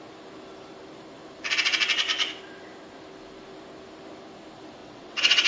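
Eurasian magpie giving its harsh chattering rattle twice, each rattle a rapid run of clacks under a second long, about four seconds apart. This is the magpie's alarm chatter, the call it uses when mobbing a predator such as a cat.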